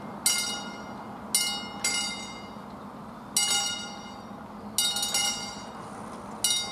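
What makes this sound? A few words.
crossing bell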